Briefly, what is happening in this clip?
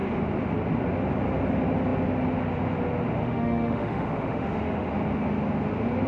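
Cabin noise of a VDL Citea LLE city bus under way: its natural-gas Cummins engine and drivetrain run with a steady rumble, and the engine note drifts gently up and down with speed.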